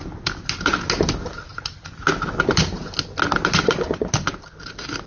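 Light metallic clicks and taps from a small brass-and-steel lock cylinder being handled and worked apart by hand, coming irregularly, a few a second.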